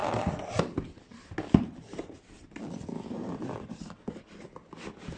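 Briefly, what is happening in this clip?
Plastic packaging rustling and crinkling as it is handled, with scattered clicks and taps.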